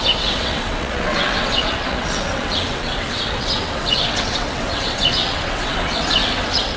Buen Pastor square
Captation ZOOM H6
Euskadi, España, 26 May 2022, 17:00